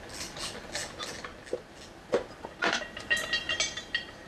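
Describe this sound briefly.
Hand tools and metal parts clinking and scraping as they are handled.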